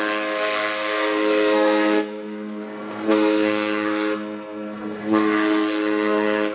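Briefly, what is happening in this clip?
Cruise ship's horn blowing.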